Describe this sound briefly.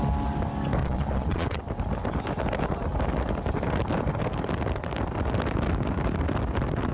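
Bayliner Capri runabout's 3.0 L MerCruiser sterndrive running at speed.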